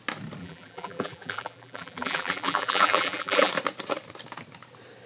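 Foil wrapper of a 2014 Topps Finest baseball card pack being torn open and crinkled by hand. Soft crackles come first, then a burst of loud crinkling and tearing from about one and a half to three and a half seconds in.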